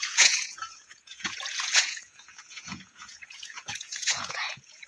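Metal mesh skimmer dipping into an ice-fishing hole and lifting out broken ice and slush: splashes and sloshing of water and ice pieces, in short strokes about once a second.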